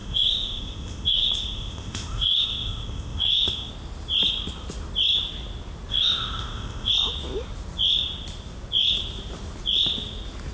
Krzywe, Krzywe, Poland - Bird ?
Bird calling. Recorded on Tascam DR 100 + micbooster Clippy XLR EM172